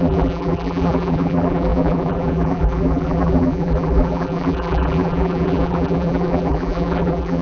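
Steady wind rush buffeting the camera microphone while riding a fat bike down a packed-snow trail, mixed with the rolling of the fat tyres over the snow.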